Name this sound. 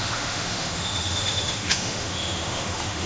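bird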